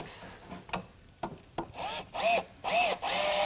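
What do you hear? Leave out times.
Cordless drill with a square-drive bit driving screws into pilot holes. A few faint clicks come first.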